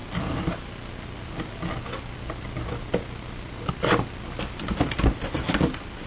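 Cardboard mailing box being opened by hand: scattered scrapes, taps and rustles of cardboard and packing tape, getting busier in the second half, with one louder sharp crack near the end.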